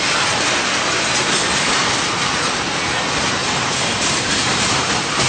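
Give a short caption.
Double-stack intermodal freight cars rolling past: a loud, steady noise of steel wheels running on the rails, with occasional sharp clicks from the wheels and well cars.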